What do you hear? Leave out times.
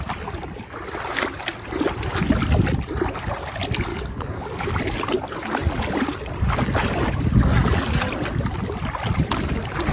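Sea water sloshing and splashing around someone wading waist-deep across to an island, with wind buffeting the microphone in uneven low rumbling gusts.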